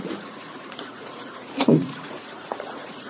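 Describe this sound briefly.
Water lapping against the hull of a wooden fishing boat.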